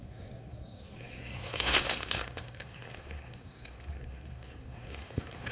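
A burst of crinkly rustling about two seconds in, then fainter scattered rustles and light clicks.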